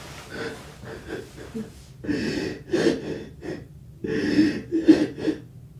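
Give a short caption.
A teenage boy sobbing.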